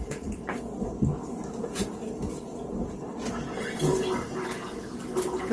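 A dishwasher running in the background with a steady watery wash, with a few small clicks and knocks as a plastic spray bottle is handled.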